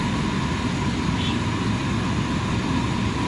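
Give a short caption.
Bus engine and road noise heard from inside the bus: a steady low rumble.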